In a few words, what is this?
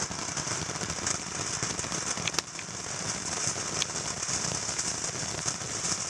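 fountain firework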